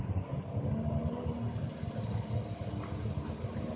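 Jet ski engine running steadily at speed on open water, a continuous engine drone over a dense low rumble.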